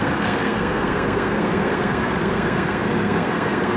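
A steady mechanical whir with a low hum, unchanging in level. Over it come short scratchy strokes of a marker writing on a whiteboard, the clearest about half a second in.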